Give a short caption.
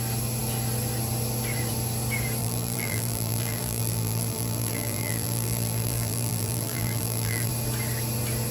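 Crystal microdermabrasion machine's vacuum pump running with a steady low hum. Short high chirps come and go in clusters over it.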